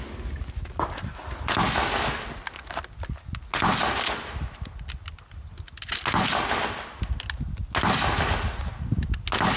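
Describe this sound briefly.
Gunfire from a 12-gauge bullpup shotgun and a Glock pistol. A quick string of about five sharp shots opens.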